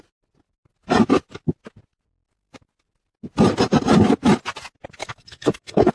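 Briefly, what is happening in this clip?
A felt-tip marker scratching along a steel knife blank, and the steel blank scraping and knocking on a plywood workbench as it is handled, in short bursts.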